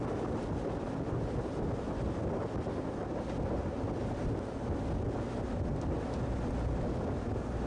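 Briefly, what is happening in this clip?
Fishing boat under way: its engine running steadily, with wind noise on the microphone and water washing past.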